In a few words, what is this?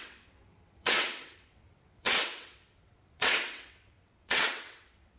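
airsoft pistol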